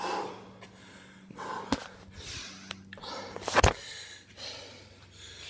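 A man breathing hard, out of breath after two minutes of burpees: several heavy breaths in and out, with two sharp clicks about one and a half and three and a half seconds in, over a steady low hum.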